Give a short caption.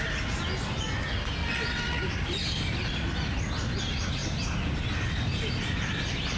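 Many birds chirping and singing at once, a dense chorus of overlapping short calls over a steady low rumble of background noise.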